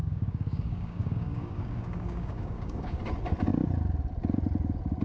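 Small trail bike's engine through an aftermarket exhaust, ridden in first gear down a dirt slope: low revs with an uneven beat, a brief rev about three seconds in, then an even low-rev beat.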